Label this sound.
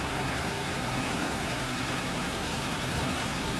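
aircraft engine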